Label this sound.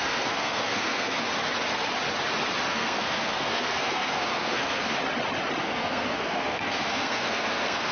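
waterfall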